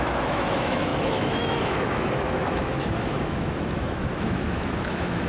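Steady road traffic noise from cars and buses passing on a busy city street.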